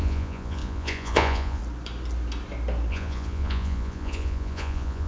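Close-up eating sounds: scattered sharp clicks of a metal spoon against a glass bowl and of chewing, with one louder click about one and a half seconds in, over a steady low hum.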